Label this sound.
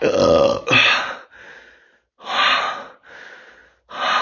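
breathing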